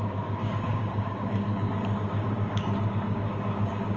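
A steady low mechanical hum, with a few faint ticks over it.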